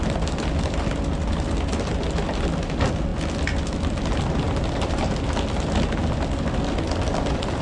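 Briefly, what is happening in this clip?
Steady loud rumble and rush of a fishing boat under way at sea: engine noise mixed with wind and water.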